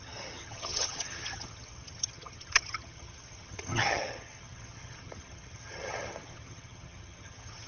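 Steelhead being let go by hand in shallow river water: soft water sloshing and a few light swishes and splashes over a steady low background noise, with one short click about two and a half seconds in.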